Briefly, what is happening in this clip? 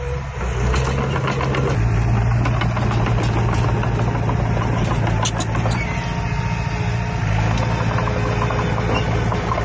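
Diesel engine of heavy construction equipment running steadily, its note shifting a few times, with scattered clanks and rattles.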